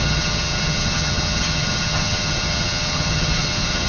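Steady electrical mains hum with a faint buzz; no handling or tool sounds stand out.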